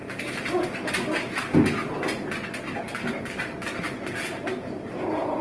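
Three-week-old puppies moving about on a blanket: a steady run of faint ticking and scrabbling, with a soft puppy whimper about half a second in.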